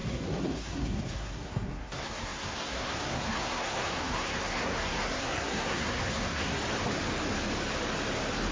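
Muddy floodwater rushing through a corrugated steel culvert pipe, a steady loud rush of water. About one and a half seconds in it suddenly becomes louder and fuller, the sound of the flow inside the pipe.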